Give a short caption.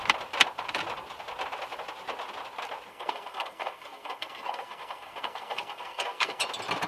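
Rain pattering on a VW Beetle's metal roof and windows, with scattered sharp clicks and knocks, a few loud ones shortly before the stove lights.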